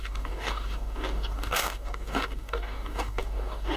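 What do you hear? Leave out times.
Close-miked crunching and chewing of crisp fried gorengan fritters with raw green bird's eye chili.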